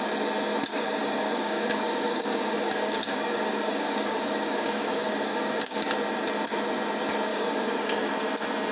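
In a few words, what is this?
popcorn popper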